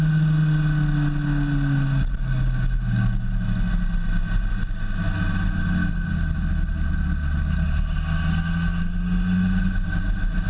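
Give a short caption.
Honda CBF 600's inline-four engine on the move, its pitch falling as the throttle is closed and rising again as it is opened, several times, over a steady low rumble of wind and road.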